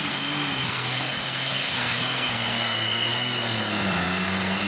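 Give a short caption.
Methanol-fuelled Super Stock pulling tractor engine running flat out under load as it drags the weight-transfer sledge, with a high steady whine over the engine note.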